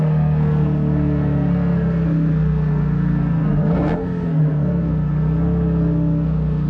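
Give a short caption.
Dodge Challenger Scat Pack's 392 (6.4-litre) HEMI V8 heard at the exhaust tip through its stock, still-muffled exhaust while driving. The engine note rises and dips several times, holds a steady cruise.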